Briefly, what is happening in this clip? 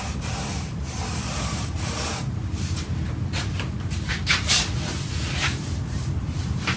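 Pencil scratching across paper as it traces the outline of a foam surfboard.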